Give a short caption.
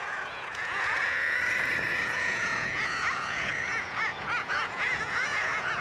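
Crowded seabird colony calling.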